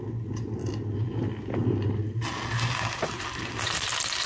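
Ghee hitting hot melted sugar in a non-stick pan, sizzling and crackling as it is whisked in. The sizzle starts suddenly about two and a half seconds in and gets louder a second later, after a few light clicks.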